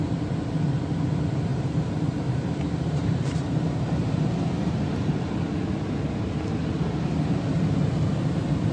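ICP gas furnace running steadily, a low even hum of air and motor. There is a single sharp click near the end.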